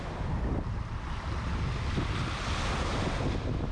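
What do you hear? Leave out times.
Small waves washing up and running back on a sand beach.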